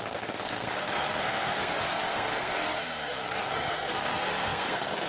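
Two-stroke gasoline chainsaw running at high revs while cutting through a tree trunk. About two and a half seconds in, the engine note dips briefly and then climbs back up.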